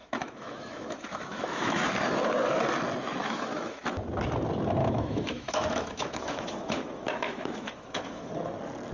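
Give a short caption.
Skateboard wheels rolling over concrete and pavement, broken by many sharp clacks of the board popping, landing and striking ledges, over several separate runs.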